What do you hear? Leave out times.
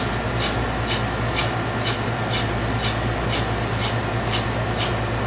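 Honekiri knife slicing a pike conger (hamo) fillet in fine, even strokes, cutting through its many small bones.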